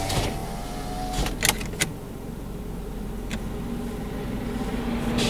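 Car's power windows whining as they wind shut, stopping about one and a half seconds in, followed by a few sharp clicks. Under it the car's engine and tyres run on a rough road, and near the end the rumble grows louder as an oncoming loaded logging truck passes.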